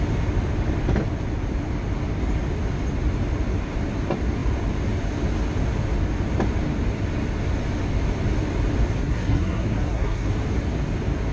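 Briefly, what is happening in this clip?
Steady rush of airflow over the canopy, heard inside the cockpit of a Schleicher K13 two-seat glider in flight.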